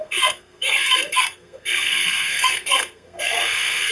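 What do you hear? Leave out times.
Midland weather radio being tuned across the FM band: stretches of steady static hiss between stations, cut by short silences as the frequency changes.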